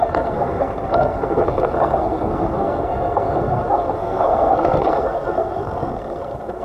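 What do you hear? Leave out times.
Steady rush of moving water with occasional sharp knocks.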